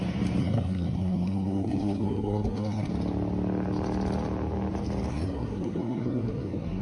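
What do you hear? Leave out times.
Engines of 1950s sports racing cars running at low speed and being blipped as the cars pull away one after another.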